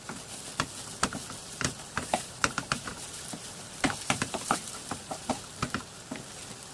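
Wooden spatula scraping and knocking against a non-stick frying pan as mashed potato filling is stirred and pressed, in many irregular clicks over a faint steady hiss of frying. The sound cuts off suddenly near the end.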